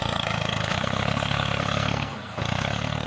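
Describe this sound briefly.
A small engine running steadily with a fast, even chugging beat.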